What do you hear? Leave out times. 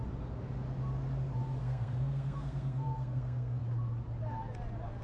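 City street traffic at a crossing: a steady low hum of vehicle engines.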